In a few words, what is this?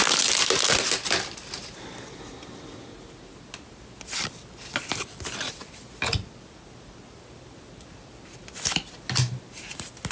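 card pack wrapper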